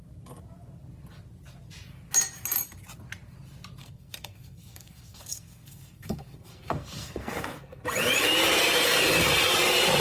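A few light knocks and clicks of kitchen utensils, then about two-thirds of the way in an electric hand mixer switches on suddenly and runs steadily with a whine, its beaters whirring through cake batter in a bowl.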